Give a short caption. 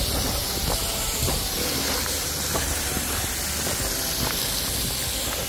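Steady hiss of a fast-flowing stream.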